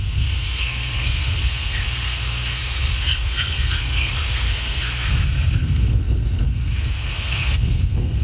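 Wind rumbling on an outdoor microphone, with faint high chirps from birds in the distance: a scattering of short calls in the first half and one more later.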